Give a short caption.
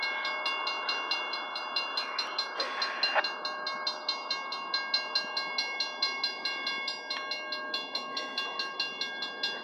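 Railroad grade-crossing warning bell ringing in fast, regular strokes, each a clanging tone at fixed pitches, signalling an approaching train.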